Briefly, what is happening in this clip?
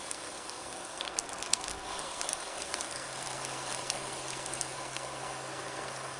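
Oil sizzling and crackling in a frying pan as breadcrumb-coated gimbap fries.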